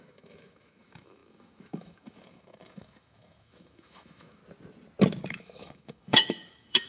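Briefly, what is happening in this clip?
Ratchet strap being fitted and cinched around a small tubeless lawnmower tire, to force the bead out toward the rim: soft handling noises.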